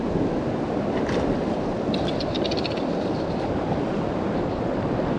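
Fast-flowing river rushing steadily. A little after two seconds in comes a short burst of rapid clicking from the fly reel as a hooked trout is played.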